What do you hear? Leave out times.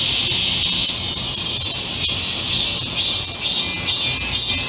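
A chorus of cicadas singing in the trees: a dense, high buzzing that pulses rapidly and swells and eases slightly in loudness.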